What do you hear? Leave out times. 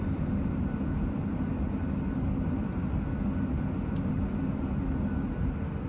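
Jet airliner cabin noise during taxi, heard from inside the cabin.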